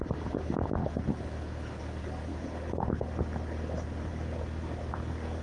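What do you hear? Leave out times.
A vehicle's engine running steadily as it drives, with a low hum throughout.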